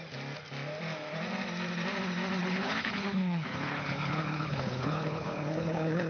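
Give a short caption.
Rally car engines at full throttle, revving high and dropping back again and again through gear changes and lifts.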